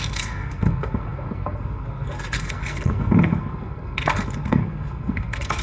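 Kitchen knife cutting peeled onions in half over a plastic bowl: several short crisp cuts and knocks, the loudest about three seconds in, over a steady low hum.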